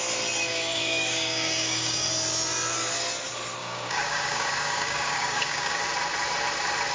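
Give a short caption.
A small belt sander running, grinding the bevel of a steel marking-knife blade made from a drill bit, heard in several short spliced clips.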